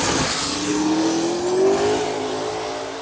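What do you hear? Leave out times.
Two small-tire drag cars at full throttle down the strip.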